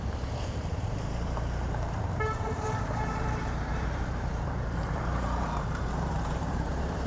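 Road traffic in a jam: a steady low vehicle engine hum, with a vehicle horn honking briefly about two and a half seconds in.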